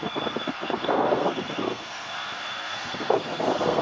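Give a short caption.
Jet engines of an old twin-engine airliner running at low power on the runway before take-off: a steady high-pitched whine over a rushing roar that swells and sinks in level.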